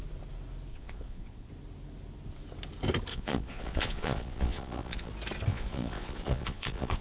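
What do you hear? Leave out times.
Car cabin noise.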